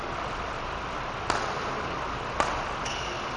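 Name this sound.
badminton racket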